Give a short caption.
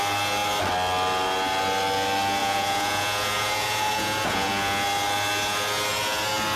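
2015 Yamaha YZF-R1's crossplane inline-four running loud through an Arrow Pro-Race exhaust under load on a dyno, its pitch climbing slowly.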